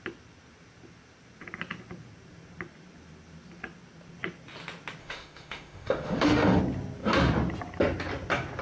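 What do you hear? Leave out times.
Handling noises on a workbench: a few faint clicks.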